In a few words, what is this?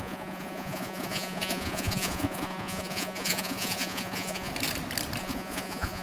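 handling noise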